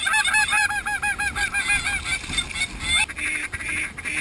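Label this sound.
goose call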